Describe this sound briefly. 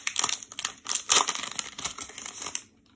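Foil wrapper of an Upper Deck baseball card pack being torn open and crinkled by hand.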